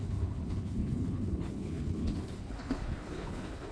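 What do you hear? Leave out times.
Road traffic passing.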